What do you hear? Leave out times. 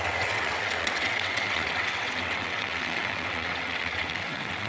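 HO scale model locomotive and passenger cars running on the track.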